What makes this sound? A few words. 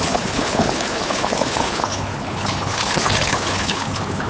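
boiling water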